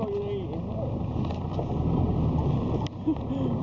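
A person's voice over steady low rumbling background noise, with a single sharp click about three seconds in.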